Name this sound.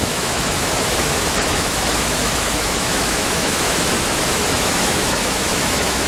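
ship wake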